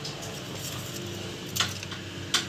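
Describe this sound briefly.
A low steady hum.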